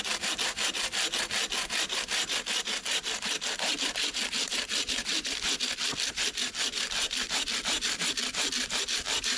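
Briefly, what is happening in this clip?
Hand saw cutting through a dry log in steady, rapid back-and-forth strokes.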